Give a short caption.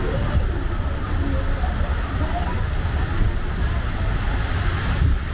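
Log flume boat hauled up the final lift hill by its conveyor chain: a steady low mechanical rumble with running water.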